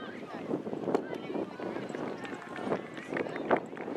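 Indistinct voices of players and onlookers calling across an open playing field, broken by a few sharp knocks, the loudest about a second in and near the end.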